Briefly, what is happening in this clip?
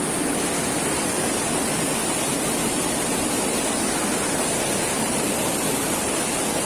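River water rushing steadily over rocks and small rapids.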